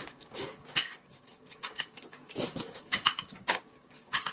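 Close-up eating sounds: wet chewing and lip-smacking from a mouthful of food, with light chopstick clicks against a plate. The sounds come as irregular short smacks.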